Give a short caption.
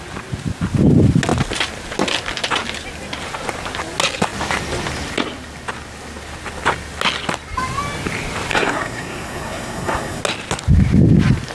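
Softballs popping into leather fielding gloves as throws are caught.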